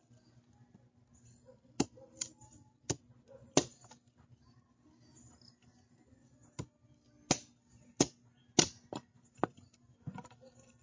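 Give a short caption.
Firewood being split by hand for a cooking fire.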